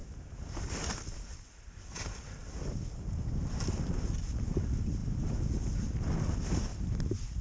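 Wind buffeting a GoPro's microphone as a skier descends through powder, with the hiss of skis turning in soft snow several times. The rushing grows louder about halfway through as speed picks up.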